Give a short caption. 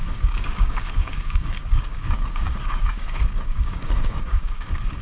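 Mountain bike rolling along a dirt singletrack, with tyre noise, scattered small rattles and clicks from the bike, and a steady thin hum. Wind buffets the microphone throughout.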